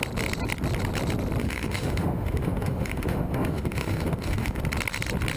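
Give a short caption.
Steady, loud rush of wind on the microphone of a camera riding on a moving road bike, mixed with the bike's rolling noise.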